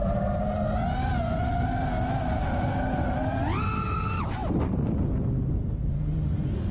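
FPV quadcopter's brushless motors whining over a heavy rush of wind and prop wash. The pitch jumps up sharply about three and a half seconds in as the throttle is punched, drops away a second later to a lower, fainter whine, and blips briefly near the end.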